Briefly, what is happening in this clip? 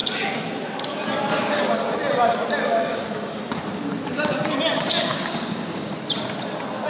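Basketball game on an indoor wooden court: a ball bouncing, players running and calling out, echoing in a large hall.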